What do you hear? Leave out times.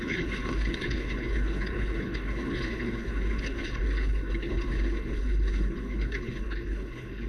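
Heard inside the cabin, a 2003 Nissan 350Z's 3.5-litre V6 with a Nismo cat-back exhaust pulls hard with its pitch climbing.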